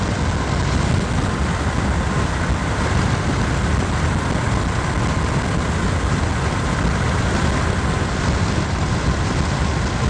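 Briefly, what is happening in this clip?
Steady rushing road and wind noise of a car driving at highway speed, with a deep rumble underneath.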